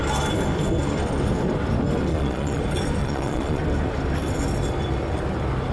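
Quad bike (ATV) engine running steadily under way, heard from aboard the moving quad, with a rushing noise over it.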